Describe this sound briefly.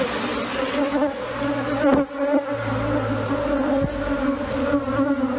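Steady buzzing of a large swarm of Africanized honeybees massed on a hive box as they move into it, a constant low hum with a higher overtone.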